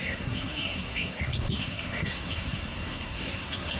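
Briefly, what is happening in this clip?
Small birds chirping in short, high calls again and again.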